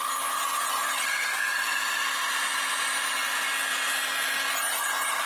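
Biltema heat gun running, a steady blowing hiss over a constant motor hum, heating the tint film to shrink it onto a curved rear window.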